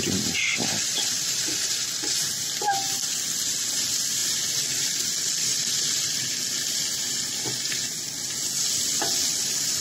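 Sliced mushrooms sizzling softly in oil in a frying pan over low heat, browning after their water has cooked off. A fork scrapes and clicks against the pan as they are stirred, with one sharper click about three seconds in.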